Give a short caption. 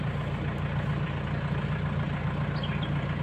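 Iseki tractor's engine idling steadily.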